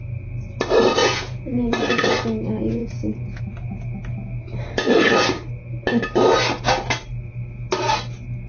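Metal spoon scraping thick maja blanca out of a cooking pot into stainless steel trays: about half a dozen short scrapes and clanks of metal on metal, spread unevenly.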